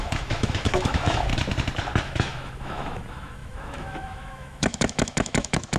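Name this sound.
paintball marker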